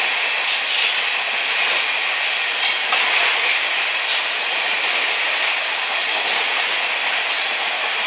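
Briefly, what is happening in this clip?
Covered hopper cars of a freight grain train rolling past: a steady noise of steel wheels on rail, with scattered clicks and clacks as the wheels cross rail joints.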